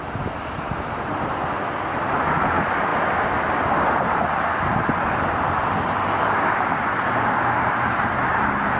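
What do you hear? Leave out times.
Steady roadway traffic noise, the rush of passing vehicles.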